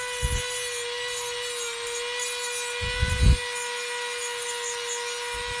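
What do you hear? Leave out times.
INGCO mini rotary tool (mini die grinder) running at high speed with a steady high whine, its sanding bit working a coconut shell; the pitch sags briefly under load. Three low thumps break in.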